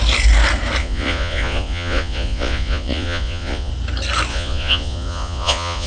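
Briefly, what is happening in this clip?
Close-miked biting and chewing of dry, flaky freezer frost.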